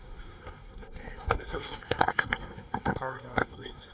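Indistinct speech in the second half. Before it come a few sharp thuds, from footsteps on the dirt trail and from handling the camera.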